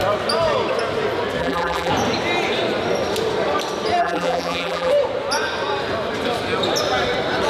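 Indoor basketball gym ambience: a ball bouncing on the hardwood court, sneakers squeaking in short high chirps, and the chatter of players and spectators echoing in the hall.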